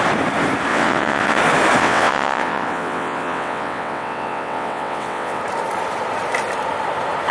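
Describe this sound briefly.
City street traffic with trams running by on the rails.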